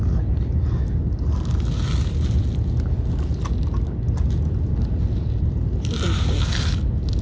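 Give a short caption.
Two cats eating wet food, small wet chewing and licking clicks, over a steady low rumble.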